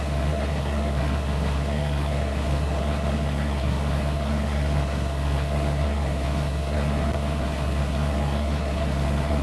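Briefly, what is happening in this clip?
Steady hum and hiss with a constant mid-pitched tone, unchanging throughout, with no distinct events.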